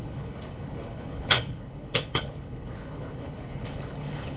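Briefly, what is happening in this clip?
Chinese cleaver chopping a roast duck on a thick wooden chopping block.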